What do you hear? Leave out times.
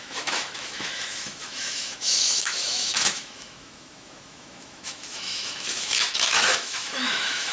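Amazon cardboard parcel being torn and pulled open by hand: a string of irregular rips, creases and crinkling handling noises.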